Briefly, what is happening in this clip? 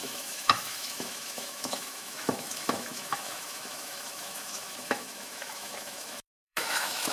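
White wine sizzling as it hits the hot rice and chicken in the pan.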